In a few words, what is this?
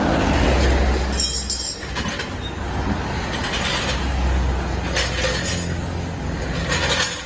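road traffic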